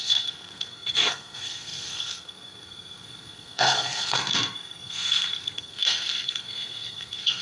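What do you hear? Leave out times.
Crumbled jaggery sliding off a plate onto cooked red pumpkin in a steel bowl, a soft crackly hiss. After a short silence, a hand crumbles and mashes the pumpkin and jaggery in the bowl: short scrapes with sharp clicks and knocks against the steel.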